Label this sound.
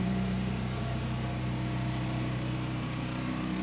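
engine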